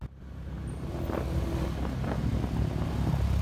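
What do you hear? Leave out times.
Motorcycle engine running steadily while riding through town traffic, with wind buffeting the microphone.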